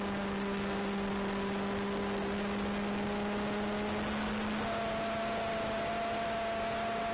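OS .55AX two-stroke glow engine of a model trainer aircraft running at high throttle in flight, heard from the wing with heavy wind rush over the microphone. It holds a steady high-pitched drone whose note shifts about four seconds in.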